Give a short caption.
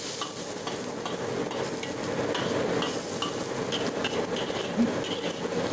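Chili, tomato and shrimp-paste sauce bubbling and sizzling in a black wok as a metal ladle stirs and scrapes through it.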